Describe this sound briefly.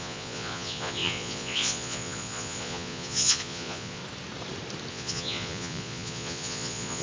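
Outdoor bush ambience.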